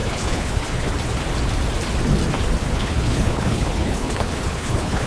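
City rain: steady rain falling, with scattered sharp drop ticks over a low rumble. A faint tone slowly rises in the second half.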